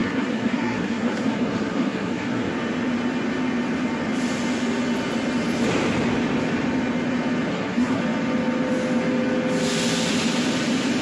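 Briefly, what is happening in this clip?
Moscow metro 81-717.5/714.5 train standing at the platform, its on-board machinery giving a steady, multi-toned electrical hum.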